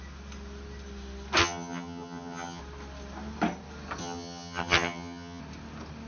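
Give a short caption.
Hydraulic excavator's diesel engine running steadily as it digs.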